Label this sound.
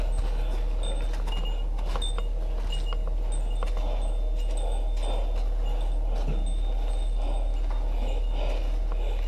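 footsteps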